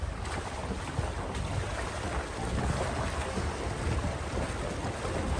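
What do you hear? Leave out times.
Stream water splashing and rushing against the front wheel and side of a SsangYong Rexton Sports pickup as it fords a shallow, rocky creek, over a low rumble.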